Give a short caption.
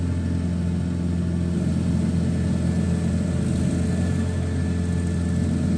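Self-propelled stump grinder's engine running steadily under load as its cutter wheel grinds a stump, a constant low hum with small dips in level.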